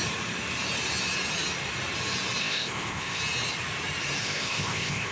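A machine running steadily, a low hum under an even hiss.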